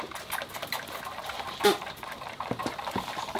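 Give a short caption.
Nigerian dwarf goat kids bleating.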